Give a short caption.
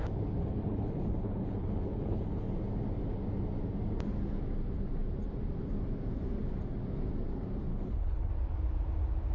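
Steady engine and road noise inside the cab of a 1999 Ford Ranger pickup cruising on a paved highway.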